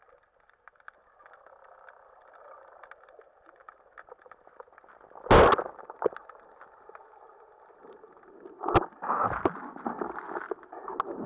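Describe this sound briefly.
Underwater spearfishing: a faint steady underwater hiss.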